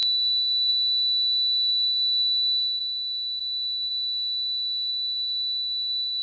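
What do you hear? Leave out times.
Loud bars-and-tone test signal from a videotape: one steady, unwavering high-pitched sine tone.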